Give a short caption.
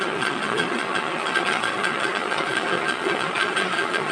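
Belt-driven mustard oil expeller running steadily as it presses mustard seed: a loud, even mechanical drone from its motor, belts and pulleys.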